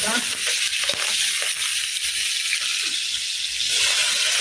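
Chopped carrots and green vegetables sizzling steadily in hot oil in a steel wok, just tipped in, with a wooden spatula stirring them and a few light scrapes.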